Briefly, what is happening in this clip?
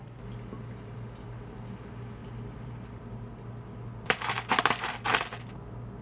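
A spatula mixing seasoned cooked rice in a glass bowl.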